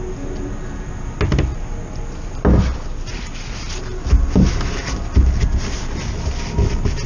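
Aluminium oil filter adapter knocking on a wooden workbench as it is handled and set down, one sharp knock about two and a half seconds in being the loudest, followed by softer knocks. Between them a paper towel rustles in gloved hands.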